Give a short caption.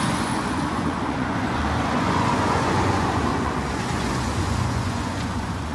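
Road traffic on a street.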